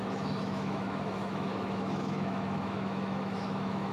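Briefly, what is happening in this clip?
A steady mechanical hum: an unbroken noisy drone with one constant low tone, unchanging throughout.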